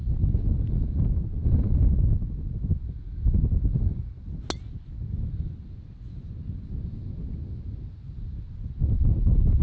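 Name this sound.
golf shot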